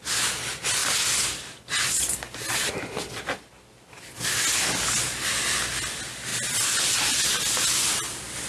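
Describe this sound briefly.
Hands rubbing and pressing paper down onto a Gelli plate, a dry hissing swish in repeated strokes with short pauses, to burnish the paper and lift the print from the plate.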